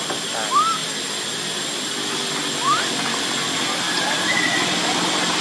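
A baby monkey gives two short, high squeaks about two seconds apart, the first arching up and falling back, the second a quick upward sweep, over a steady background hiss.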